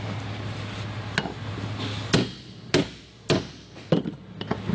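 Hammer striking a six-point staking tool set on the new bearing in a Sanden A/C compressor clutch pulley, staking the bearing into the pulley: about six sharp blows, roughly half a second to a second apart, the first lighter.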